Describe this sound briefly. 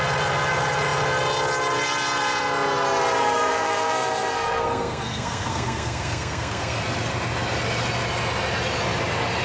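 Nathan Airchime P5 five-chime horn on a Norfolk Southern SD40-2 sounding as the locomotive approaches.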